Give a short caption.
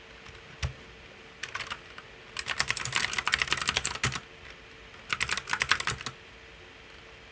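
Fast typing on a mechanical keyboard with round typewriter-style keycaps.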